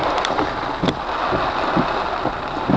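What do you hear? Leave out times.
Wind-driven heavy rain on a stopped car, heard from inside: a rushing hiss that swells and eases in gusts.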